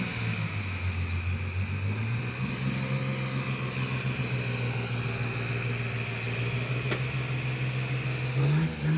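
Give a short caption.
An engine running, its pitch wandering up and down.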